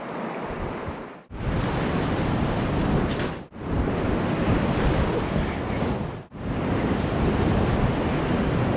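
Rushing river whitewater close around a kayak, a steady loud rush that is softer over a shallow riffle at first and louder through the rapids, broken by three brief gaps where clips are joined.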